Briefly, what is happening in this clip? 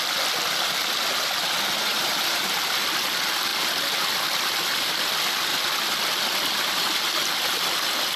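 Shallow stream of clear water flowing and splashing over stacked river stones in small cascades, a steady gurgling rush.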